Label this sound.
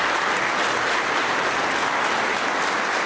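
applause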